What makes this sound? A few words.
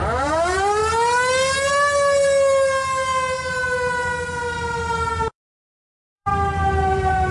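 siren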